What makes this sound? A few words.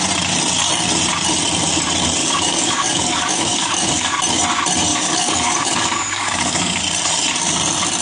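hand mixer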